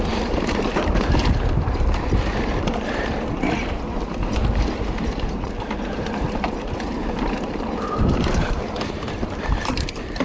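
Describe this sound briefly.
Mountain bike ridden fast along a dirt track: wind buffeting the microphone over the rattle of the bike and tyres on the rough ground.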